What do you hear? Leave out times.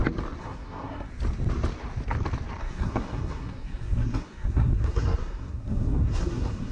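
Downhill mountain bike riding a rough dirt and rock trail.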